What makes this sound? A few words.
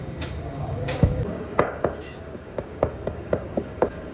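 mallet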